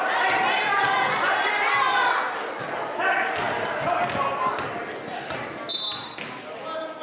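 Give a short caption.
A basketball game in a gym: a ball bouncing on the hardwood, short high sneaker squeaks, and players and spectators shouting in bursts, echoing around the hall.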